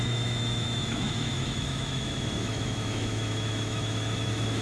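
Triumph Daytona 675R's three-cylinder engine running at a steady, even note while the motorcycle cruises along the road, with a hiss of road and wind noise underneath.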